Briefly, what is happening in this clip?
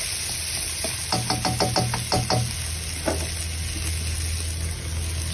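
Sliced shallots, garlic and red chillies sizzling in hot oil in a wok while being stirred.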